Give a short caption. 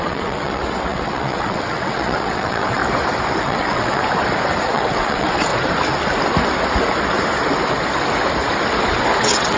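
Steady rushing of a small creek running fast, deep and full with high spring flow.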